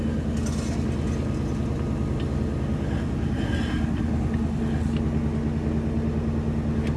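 Water-well drilling rig's engine running steadily at an even pulsing idle, with a few faint clicks and knocks from pipe-handling gear about half a second in, around the middle, and near the end.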